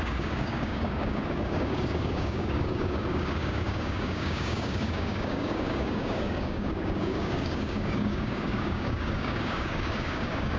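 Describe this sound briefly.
Loaded ethanol tank cars of a long freight train rolling past close by: a steady rumble of steel wheels on rail, with repeated clicks as the wheels cross the rail joints.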